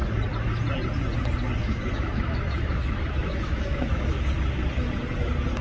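Diesel engines of heavy trucks and machinery running steadily: a low rumble with a broad mechanical noise over it. The sound cuts out for an instant near the end.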